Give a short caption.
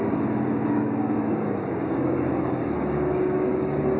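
Cummins ISL diesel engine and Allison B400R automatic transmission of a New Flyer D40LF transit bus, heard from inside the passenger cabin.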